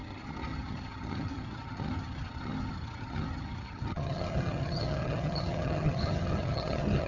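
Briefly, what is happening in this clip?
Hand-cranked blower fan on a sheet-metal stove whirring as it is turned, forcing air into the fire.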